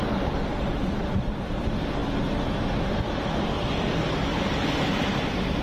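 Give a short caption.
Snack pellet production machinery running with a loud, steady rushing noise and a faint hum underneath.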